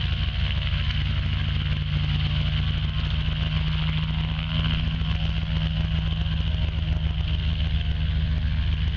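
The nine-cylinder radial piston engine of an Antonov An-2 biplane running steadily on the ground at low power, its propeller turning. The level steps up slightly about four and a half seconds in.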